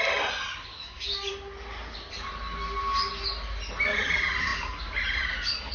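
Newborn hamster pups squeaking: several high, thin squeaks, some falling in pitch, over light rustling and crackling of dry seed-husk bedding.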